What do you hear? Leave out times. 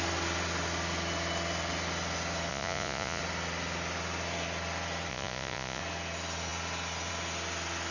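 Cook's AC 3667T band sawmill running steadily, its band blade sawing through an oak cant.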